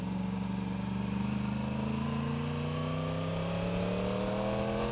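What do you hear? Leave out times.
2016 Yamaha R1's crossplane inline-four engine, heard from the rider's position.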